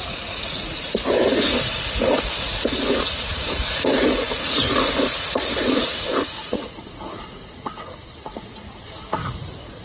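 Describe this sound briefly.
Onions, tomatoes and green chillies sizzling in oil in an aluminium pot, with a wooden spatula scraping and knocking against the pot as they are stirred.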